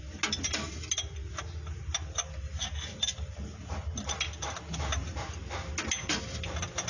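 Metal tools clicking and clinking irregularly against a car distributor while the contact-breaker points gap is being set, over a steady low hum.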